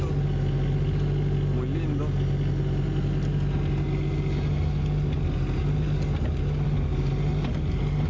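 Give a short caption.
Mini excavator heard from inside its cab: the diesel engine running steadily under load with the hydraulics whining as the boom and bucket dig.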